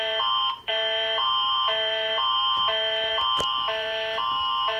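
Canadian Alert Ready attention signal played through a TV speaker: two three-tone chords alternating about every half second, with a high tone held under both. It cuts out briefly just before half a second in, and a sharp click comes midway.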